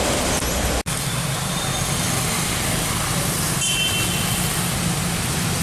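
Steady outdoor background noise, a hiss with a low hum under it, that breaks off for an instant just over half a second in. A short high chirp sounds about three and a half seconds in.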